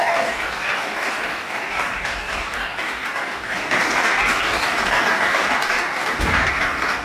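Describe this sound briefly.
Audience applause.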